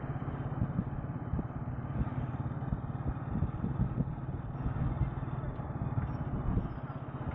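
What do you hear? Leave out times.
Vehicle engine running steadily with road and wind noise, heard from on board while driving slowly.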